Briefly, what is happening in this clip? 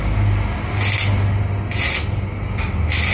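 Solar-powered 20–28 V DC stick welding on a rusty steel pipe: the arc crackling and sputtering.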